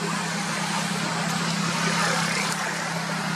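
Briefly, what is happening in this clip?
Steady motor hum over a broad rushing noise, like a running vehicle engine and road traffic.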